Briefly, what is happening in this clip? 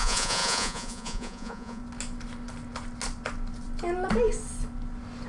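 Foil wrappers of hockey card packs crinkling and tearing as the packs are opened, with cards handled and sorted in irregular bursts of rustling and crackle.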